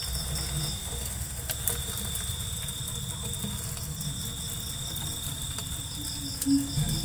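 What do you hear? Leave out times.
Crickets singing faintly: a steady high trill that breaks off briefly now and then.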